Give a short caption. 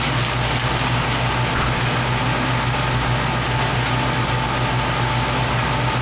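Scattered clicks and knocks of parts being handled while a Follett ice machine's auger drive and seal are taken apart by hand, over a steady machine hum.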